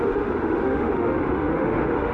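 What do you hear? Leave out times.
Airbus A330 jet engines on landing approach, growing steadily louder, with a falling whine as the airliner passes.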